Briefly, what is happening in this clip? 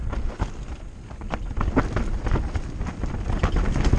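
Mountain bike descending a dirt forest singletrack: tyres rolling over dirt and roots with irregular clicks and knocks of chain slap and rattling parts, over a steady low rumble of wind on the camera's microphone.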